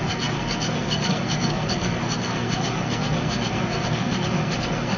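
Breath blown through a straw onto wet acrylic paint: a steady soft hiss with a fine, irregular crackle of small ticks.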